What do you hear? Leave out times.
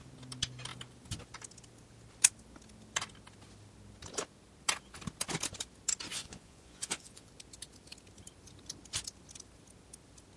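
Small plastic LEGO bricks being handled and fitted together: faint, scattered sharp clicks as pieces snap together and are set down.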